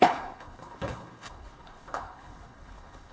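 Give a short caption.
Continental Mountain King mountain-bike tire being worked onto its rim by hand: a handful of sharp snaps and clicks of rubber and bead against the rim.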